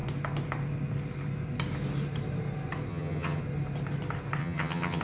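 Steel spoon stirring a thin maida-and-water paste in a small stainless steel bowl, with irregular light clinks and scrapes of metal on metal.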